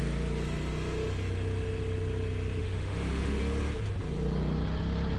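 Honda NC750X's parallel-twin engine running under way, its pitch climbing, dropping off briefly about three and a half seconds in, then climbing again.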